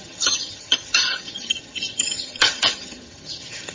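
Metal cutlery clinking against ceramic dishes: about six sharp clinks and taps, the two loudest close together about two and a half seconds in, some leaving a brief ring.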